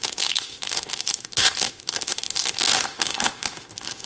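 Foil trading-card pack being torn open by hand, its wrapper crinkling in quick sharp crackles. The loudest rips come about one and a half seconds in and again around three seconds.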